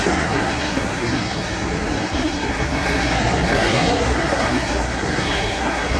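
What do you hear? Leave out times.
Grain train's freight cars rolling past, wheels clicking steadily over the rail joints.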